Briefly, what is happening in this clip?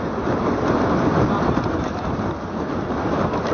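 Game noise: a steady hubbub from a crowd, with scattered sharp knocks and a couple of brief high squeaks.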